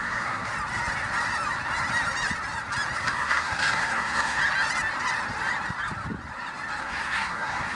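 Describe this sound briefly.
A huge flock of snow geese calling all at once, a dense, unbroken din of honking, as the birds lift off the water, with a low rumble underneath.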